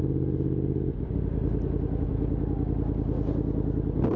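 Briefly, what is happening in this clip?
Motorcycle engine under way.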